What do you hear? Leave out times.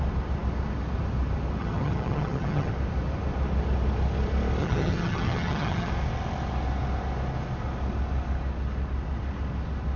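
Steady city road traffic: cars, vans and motorbikes passing on a busy street, with a deep, continuous rumble.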